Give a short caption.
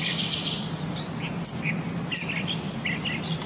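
Birdsong.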